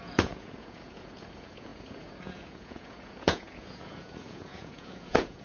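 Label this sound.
strikes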